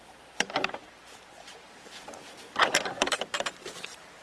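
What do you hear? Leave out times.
Metal gate fastening, a snap clip on a ring on a wooden gate post, clinking and rattling as a hand unhooks it.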